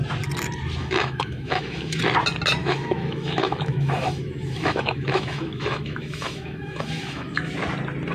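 Metal fork clinking and scraping on a ceramic plate of kimchi in irregular short clicks, busiest in the first half and sparser later, over a steady low hum.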